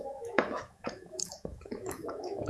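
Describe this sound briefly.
Close-miked eating sounds of soft khichdi and kadhi eaten by hand: wet squishing of fingers mixing the rice, with chewing and lip smacks.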